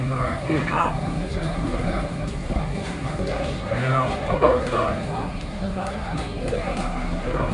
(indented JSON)
{
  "title": "萬華夜市, Wanhua District, Taipei City - in the restaurant",
  "date": "2012-12-03 19:05:00",
  "latitude": "25.04",
  "longitude": "121.50",
  "altitude": "15",
  "timezone": "Asia/Taipei"
}